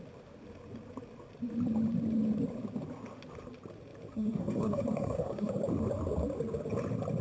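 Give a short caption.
Scuba diver's regulator breathing underwater.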